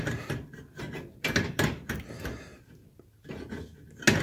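A few metal clicks and knocks as a gas stove burner is worked into place over its gas tubes, the loudest near the end.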